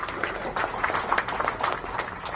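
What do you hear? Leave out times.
A small group of spectators clapping.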